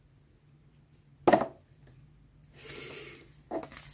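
Cardboard study-card boxes being handled and set down on a wooden floor: a sharp knock about one and a half seconds in, then a soft rustle and another short knock near the end.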